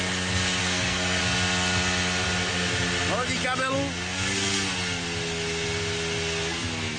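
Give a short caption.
Small moped engine idling steadily.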